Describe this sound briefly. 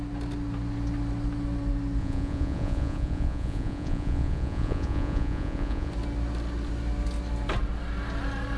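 Cat 307 excavator's diesel engine running under load, with a steady hydraulic whine over its low drone.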